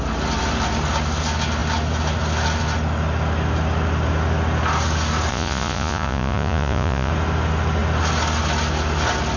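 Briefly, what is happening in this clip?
6-inch Wallenstein wood chipper running with its engine at speed while brush and branches are fed in. The engine note dips and recovers as it takes the load, over bursts of wood being shredded.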